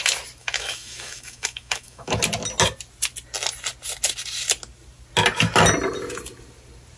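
Scattered rustling and clicking from things being handled, with a sharp knock about three seconds in and a louder knock near the end.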